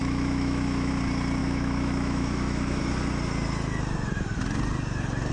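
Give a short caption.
Engine-swapped Poulan riding lawn mower engine running under load while it is driven through snow.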